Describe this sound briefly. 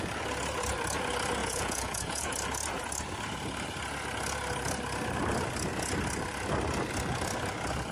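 Mahindra 475 DI tractor's four-cylinder diesel engine running as it pulls a trolley loaded with soil.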